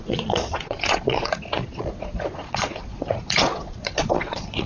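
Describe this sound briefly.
A man chewing a mouthful of rice and beef shank close to the microphone: many quick, wet mouth clicks and smacks, with a few louder ones.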